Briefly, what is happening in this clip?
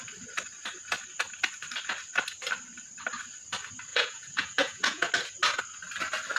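Thin aluminium drink can being cut by hand: a blade scratching and scraping through the metal wall.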